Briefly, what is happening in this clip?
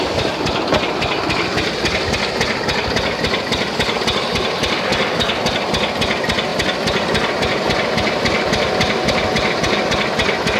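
Diesel engine driving an irrigation water pump, running steadily with a fast, even knocking beat.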